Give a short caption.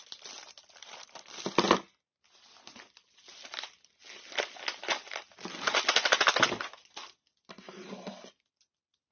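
Plastic packaging crinkling and rustling as it is handled and opened, in irregular bursts with a few short pauses.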